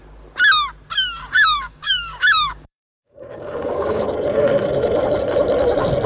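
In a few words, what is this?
underwater water flow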